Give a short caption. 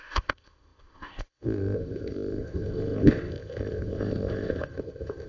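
Water gurgling and sloshing against the camera, a dense, muffled churn.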